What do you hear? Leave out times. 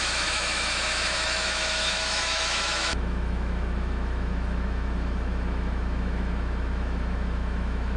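DeWalt sliding miter saw running and cutting through a thick rough-sawn wooden beam, a loud steady whine of motor and blade in the wood.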